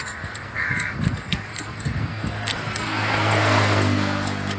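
A large knife chopping through fish, making sharp repeated strokes on a hard cutting surface. A crow caws about a second in, and a steady engine drone sets in from about three seconds in.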